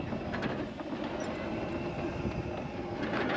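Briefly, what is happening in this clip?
Electric E-Z-GO golf cart driving over rough grass.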